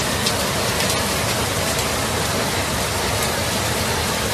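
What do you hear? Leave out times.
Floodwater rushing, a steady dense roar.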